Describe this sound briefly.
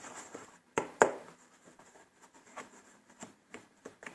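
Hands handling a Nike Air Max Exosense sneaker in its cardboard shoebox.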